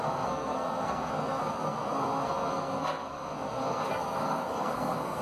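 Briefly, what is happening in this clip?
Komatsu 895 forwarder's diesel engine and hydraulics running steadily under load, with a faint wavering whine, as the crane grapple handles logs.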